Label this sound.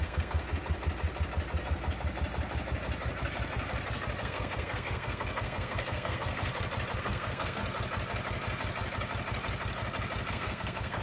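diesel engine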